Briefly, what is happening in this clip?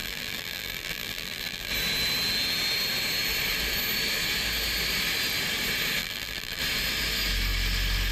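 SEPECAT Jaguar's Adour turbofan engine being started on the ground.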